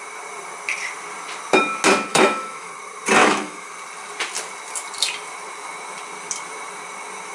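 An egg is tapped three times against the rim of a glass bowl, and the glass rings briefly. Then comes a louder, longer crackle as the shell is pulled open and the egg drops into the bowl. A few light clicks follow.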